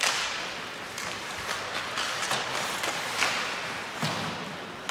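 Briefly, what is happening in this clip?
Ice hockey play in a rink: a string of sharp knocks and thuds from sticks, puck and boards over a steady hiss.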